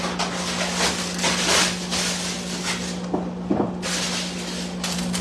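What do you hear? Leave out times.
Floured dumpling dough strips being dropped by hand into a pot of boiling broth.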